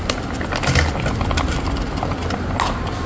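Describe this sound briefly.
Plastic wet-cat-food pouch crinkling as it is handled and squeezed out into a plastic tray.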